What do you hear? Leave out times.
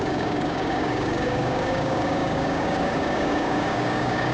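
Go-kart engine running under way, heard from the driver's seat.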